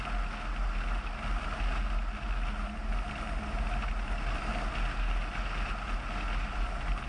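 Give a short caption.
Steady engine and road noise of a car driving at road speed, picked up by a camera mounted on the car, with a low wind rumble on the microphone.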